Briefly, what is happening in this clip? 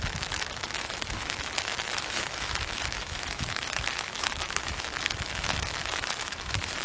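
Freezing rain falling steadily, a dense patter of fine drops.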